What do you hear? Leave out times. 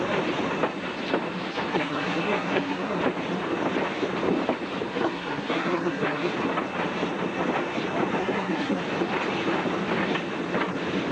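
Train running along the track: a steady clatter of wheels over the rails, with a continuous rumble.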